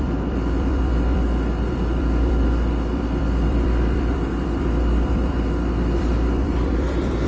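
Steady low background hum with a faint hiss and a few thin, high steady whines.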